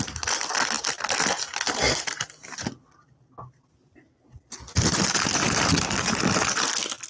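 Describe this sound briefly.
Plastic trading-card pack wrapper crinkling and being torn open by hand, in two long rustling stretches with a few light knocks of cards on the table.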